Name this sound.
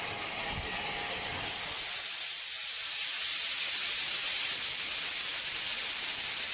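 steam locomotive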